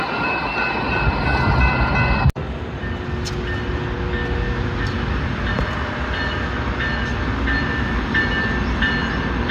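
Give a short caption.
Coaster commuter train moving through the station, a steady rolling rumble with its wheels squealing against the rails in high, wavering tones.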